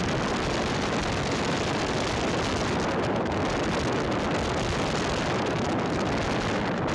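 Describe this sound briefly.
Wind buffeting a phone's microphone on the open deck of a moving cruise ship: a loud, steady rushing noise.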